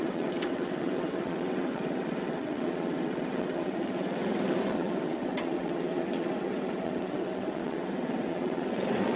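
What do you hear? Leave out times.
Motorcycle engine fitted to a small tractor running under way.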